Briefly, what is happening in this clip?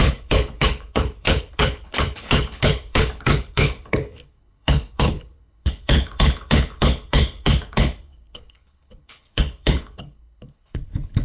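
Steel hammer striking a wood chisel as it cuts into a wooden axe-handle blank held in a vise.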